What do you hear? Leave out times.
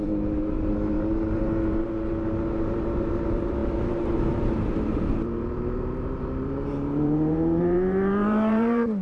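Motorcycle engine under way, running at a steady pitch.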